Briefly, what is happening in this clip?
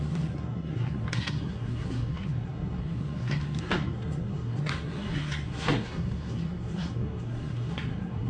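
Boning knife working meat off an elk's femur: scattered short clicks and scrapes over a steady low hum.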